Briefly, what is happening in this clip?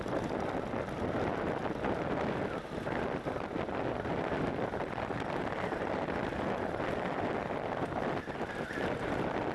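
Wind buffeting the microphone of a Yamaha Wild Star cruiser motorcycle riding at a steady road speed, with its V-twin engine running underneath. The sound stays loud and even throughout.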